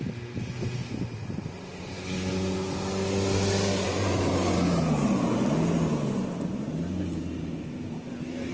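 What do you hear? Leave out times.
Rally car passing at speed on a closed stage.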